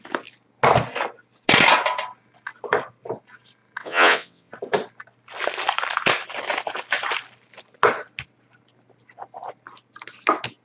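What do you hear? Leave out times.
Plastic wrapping crinkling and tearing as a sealed box of hockey cards is opened, mixed with clicks and taps of the box and card holder being handled. The noises come in short irregular bursts.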